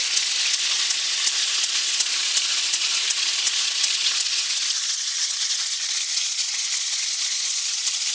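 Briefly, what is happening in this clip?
Strips of bacon frying in a pan.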